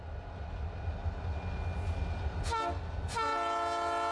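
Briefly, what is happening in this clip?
Horn of a Soo Line EMD SD60 diesel locomotive.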